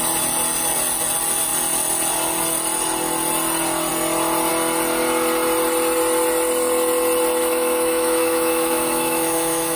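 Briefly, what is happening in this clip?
CNC wood turning lathe spinning a wooden blank while its cutter shaves it.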